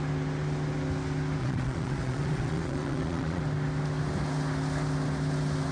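Steady drone of running sugar-mill machinery: a constant low hum with a few held tones over a wash of noise, unchanging throughout.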